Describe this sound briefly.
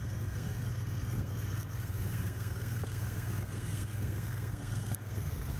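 Royal Enfield Continental GT 650's parallel-twin engine pulling away and accelerating through the gears.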